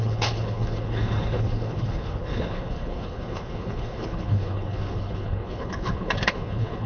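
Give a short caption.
Scattered sharp metallic clicks and clinks of small repair tools at a soldering bench, over a low steady hum that steps in pitch a few times. The clicks come singly and in quick pairs.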